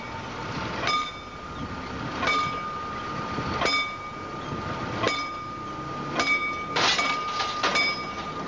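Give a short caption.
Mechanical warning bell (Läutewerk) of a level-crossing barrier ringing as the boom is lowered.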